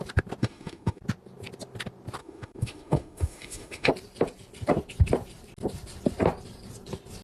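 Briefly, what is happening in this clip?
Irregular soft taps and knocks of dough work on a silicone baking mat: a plastic bench scraper cutting and moving dough pieces and a wooden rolling pin rolling them out, with a few duller thuds among the clicks.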